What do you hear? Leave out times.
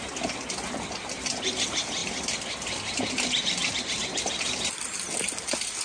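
Small birds chirping outdoors.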